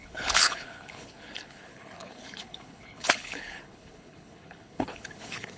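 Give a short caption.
Footsteps squelching and sloshing through soft tidal mud among mangrove roots, with scattered sharp clicks and snaps.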